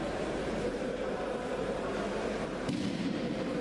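Steady din of a large crowd, many voices blended together with no single voice standing out, and a short sharp knock about three seconds in.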